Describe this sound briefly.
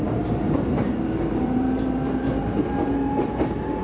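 Shinano Railway SR1 series electric train accelerating, heard from inside the car: a steady rumble of wheels on rails.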